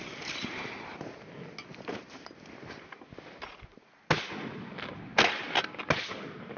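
Shotgun fired several times in quick succession: one shot about four seconds in, then three more close together about a second later.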